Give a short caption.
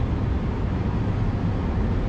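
Road traffic: cars and pickups driving past over a steady low rumble.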